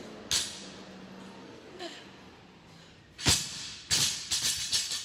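Loaded barbell with rubber bumper plates during clean and jerks: a sharp knock under half a second in, then a heavy thud a little past halfway and a quick run of thuds and rattles as the bar comes down and lands on the floor.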